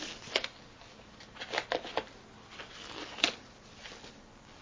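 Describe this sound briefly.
Thin nitrile glove being pulled onto a hand.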